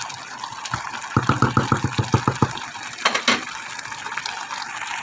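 Wooden spoon stirring a pot of simmering soup, knocking against the metal pot in a quick run of about ten knocks about a second in, with another knock a little later.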